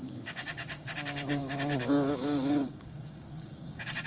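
European hornets buzzing at a wooden nest box, a low steady hum with a louder buzz that wavers in pitch for about two seconds in the middle. A rapid high-pitched chirring runs in the background through the first three seconds.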